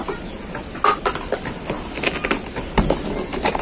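Scattered light clicks and taps from a plastic soda bottle and a thin plastic cup being handled, the sharpest click about half a second in.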